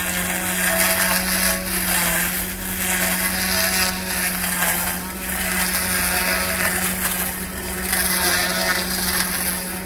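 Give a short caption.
Cordless battery-powered grass trimmer running at a steady high speed, its electric motor whining evenly while the cutting head rips through thick weeds with an uneven swishing crackle.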